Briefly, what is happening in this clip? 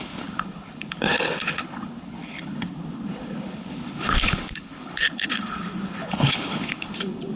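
Scattered clicks and handling knocks on a fishing rod and spinning reel.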